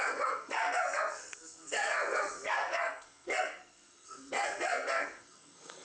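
Chihuahua barking repeatedly in short sharp barks, some in quick pairs, with a few pauses in the second half; the barking is her answering a recording of her own barking played back through computer speakers, so live and played-back barks mix.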